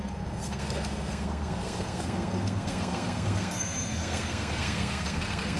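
A fire engine's diesel engine running steadily with a low drone, under a constant hiss.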